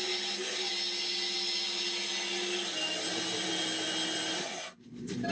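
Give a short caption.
Portable band saw running and cutting through steel square tubing: a steady motor hum with the blade rasping through the metal and many small clicks.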